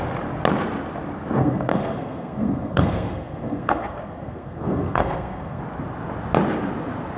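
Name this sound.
fireworks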